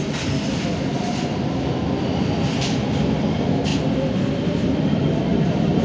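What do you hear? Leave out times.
Brussels metro train heard from inside the car while running: a steady low rumble of wheels on rail, growing gradually louder, with a few short sharp clicks and squeaks from the running gear.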